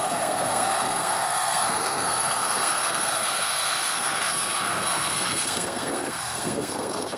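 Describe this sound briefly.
Boeing 737's CFM56 turbofan engines running at taxi power close by: a loud, steady jet whine with thin high-pitched tones over a noisy rush.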